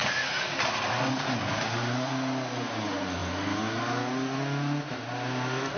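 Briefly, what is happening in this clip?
Classic Ford Escort rally car's engine revving hard through a hairpin.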